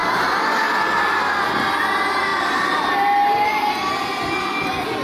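A large group of children's voices raised loudly together, many overlapping at once.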